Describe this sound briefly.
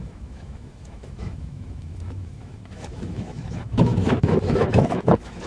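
Glued tongue-and-groove pallet slats being laid down and shifted into place across steel pipe clamps.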